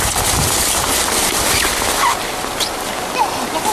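An 8.5-week-old German shepherd puppy giving several short, high yips and whines while playing, each one a quick squeak sliding up or down in pitch. Low thuds and crunching steps in snow sound underneath, heaviest in the first second.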